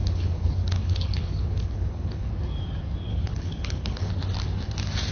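Small teepee fire of dry sticks crackling, with scattered sharp pops, over a low steady rumble.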